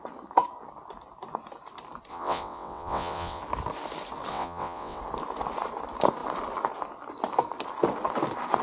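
Bicycle rolling down a dirt trail: tyres crunching over dirt and twigs, with frequent rattles and knocks from the bike over the bumps. A long, thin, high squeal comes twice in the middle.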